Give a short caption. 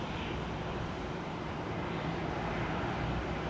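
Jet airliner engines running.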